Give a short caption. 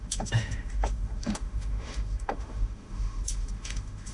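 Small screwdriver clicking and scraping against a plastic wiring connector block on a car radio head unit as its clips are bent and the block is prised out: a scatter of light, irregular clicks and taps.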